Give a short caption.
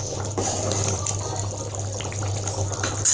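Thick fish gravy simmering and being stirred with a spatula in a steel pot: soft bubbling and scraping over a steady low hum.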